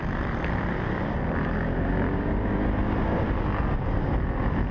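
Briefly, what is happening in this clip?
Polaris Sportsman 570 utility quad's single-cylinder engine racing over rough ground, its revs repeatedly climbing and dropping as it accelerates and backs off, over the rumble and rattle of the ride.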